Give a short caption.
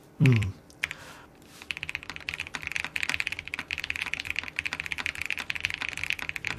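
Fast typing on a custom mechanical keyboard: a dense, rapid run of keystroke clicks.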